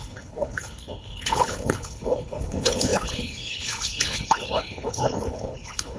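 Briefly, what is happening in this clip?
A baby's hands patting and splashing shallow water in a small inflatable paddling pool.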